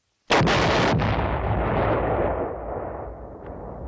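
Several buried demolition charges go off in a tunnel in quick succession: three sharp blasts within about the first second, then a long, deep rumble of the explosion that slowly dies away.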